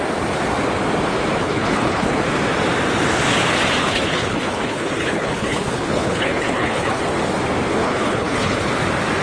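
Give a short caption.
Ocean surf washing and breaking around the legs of a wader, with wind buffeting the microphone.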